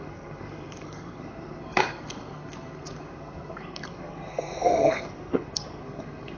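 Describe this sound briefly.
Eating at a table: quiet chewing, with a metal fork clinking and scraping on a plastic tray.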